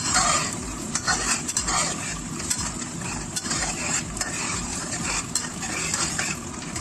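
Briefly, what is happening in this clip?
Metal spatula stirring and scraping thick chili sambal in a wok as it simmers and sizzles, cooking down.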